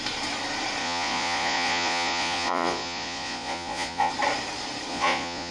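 Sliced onions sizzling in hot olive oil in a saucepan, a steady hiss, with a sharp knock about two and a half seconds in and a few light taps after it.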